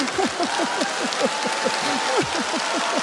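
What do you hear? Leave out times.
Studio audience laughing and applauding together, many voices in short falling bursts of laughter over a steady patter of clapping.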